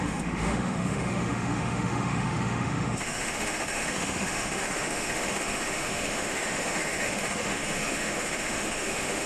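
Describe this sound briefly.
Tractor-mounted hydraulic post driver hammering a steel crash-barrier post into the ground, a loud, continuous pounding over the running tractor engine.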